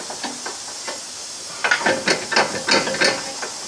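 Metal clicks and knocks of hand tools and hardware at the strut-to-knuckle mount, a quick irregular cluster of sharp clinks in the second half after a quiet start.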